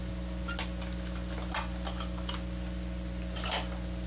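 Guitar amp idling with a steady mains hum and hiss, with a scattered run of light clicks and knocks as an electric guitar is lifted off its stand and its cable moves. The two loudest knocks come just under two seconds in and near the end.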